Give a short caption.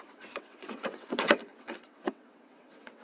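Scattered light knocks, taps and rubbing from an RV rooftop air conditioner's drain pan and sheet-metal cover being handled and fitted back into the unit.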